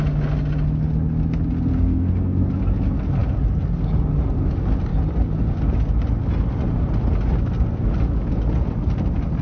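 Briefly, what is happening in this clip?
A car driving on a dirt track, its engine running steadily with the engine note rising and falling.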